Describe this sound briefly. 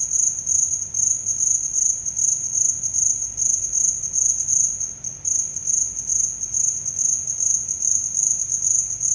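Male cricket singing by rubbing its raised forewings together: a continuous, rapidly pulsing, high-pitched trill.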